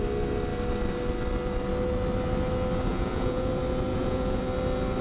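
Triumph Daytona 675R's three-cylinder engine running at steady revs while cruising, its pitch holding level, over a continuous rush of wind noise.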